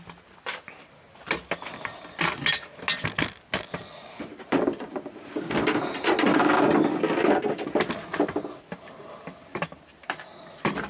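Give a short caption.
Camera handling noise: scattered clicks and knocks.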